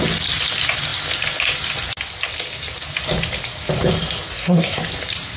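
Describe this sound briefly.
Hot oil sizzling and crackling in a frying pan as fried meatballs are lifted out with metal tongs, with a few short knocks of the tongs against the pan and bowl.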